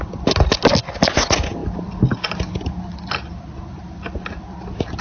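Small metal bolts handled and fitted by hand: sharp clicks and scraping, bunched about half a second in, then a few scattered ticks.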